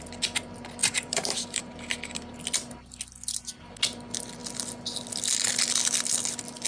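Plastic and paper wrapping on a roll of clear stickers being slit with a craft knife and peeled off: scattered crinkles and sharp ticks, then a longer rustling tear near the end.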